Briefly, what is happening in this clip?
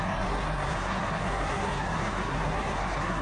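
Peterbilt 377 semi truck's diesel engine idling steadily.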